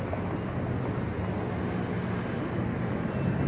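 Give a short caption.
Steady city traffic noise.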